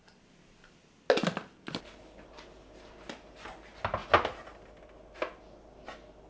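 A series of light knocks and clinks as a ceramic baking dish is handled and set down on a wooden board, starting about a second in, with the loudest knocks about four seconds in. A faint steady hum runs underneath.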